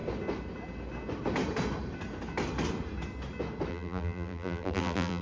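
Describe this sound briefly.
Empty windmill flatcars of a freight train rolling past: steel wheels clattering over the rail joints in an irregular run of knocks over a steady low rumble.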